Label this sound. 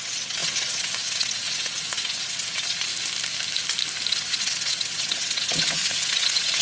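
frying food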